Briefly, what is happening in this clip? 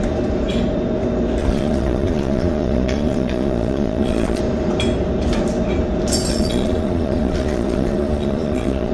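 A small dog's claws clicking and tapping on a hardwood floor as it moves around, in scattered light clicks, over a steady background hum.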